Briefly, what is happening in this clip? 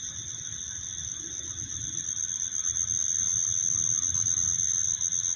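Crickets and other night insects trilling in a steady, high-pitched chorus.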